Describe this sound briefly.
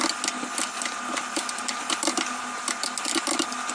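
Typing on a Commodore 64 keyboard.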